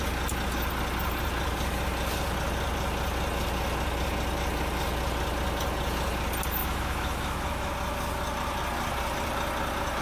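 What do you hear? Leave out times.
Renault T460 truck's diesel engine idling steadily close by.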